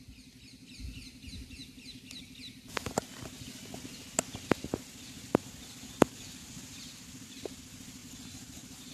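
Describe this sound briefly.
Rural outdoor ambience.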